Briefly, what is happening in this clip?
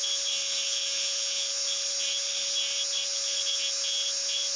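Powered engraving machine switched on.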